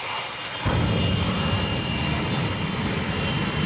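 Jet car's turbine engine running with a steady high-pitched whine. About a second in, a loud, deep rumble comes in suddenly and holds, as the car throttles up with a long flame from its exhaust.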